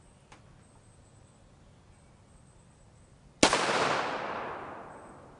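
A single 9mm shot from a CZ Scorpion EVO 3 S1 short-barrelled rifle, firing a tungsten-core DM91 round, about three and a half seconds in. The shot is sharp and loud, with a long echo that dies away over about two seconds.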